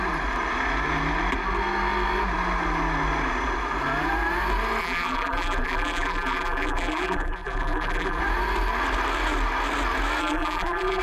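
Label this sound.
race car engine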